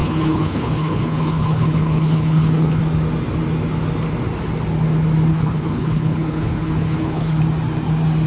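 Electric double-deck Waratah train humming steadily at the platform. A higher whine from another train pulling away fades out about half a second in.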